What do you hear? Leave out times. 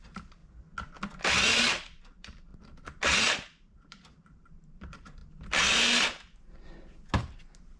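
Handheld power tool run in four short bursts.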